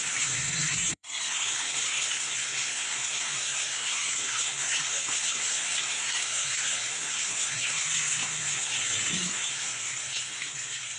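Heavy rain pouring steadily, with streams of water running off a roof edge and a dense patter of drops. The sound cuts out for a moment about a second in, then fades away near the end.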